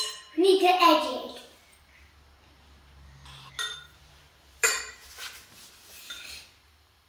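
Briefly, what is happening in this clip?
Metal spoon clinking against a glass mixing bowl a few times.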